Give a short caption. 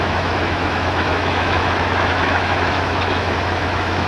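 Dolomite quarry crushing and screening plant running: a steady, unbroken machinery drone with a deep hum underneath.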